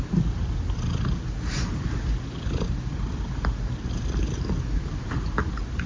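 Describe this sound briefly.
Long-haired tabby cat purring softly, a low continuous rumble, as it is stroked on the head and cheeks: the purr of a content cat.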